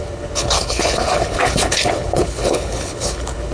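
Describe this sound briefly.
Paper pages of a picture book being turned by hand.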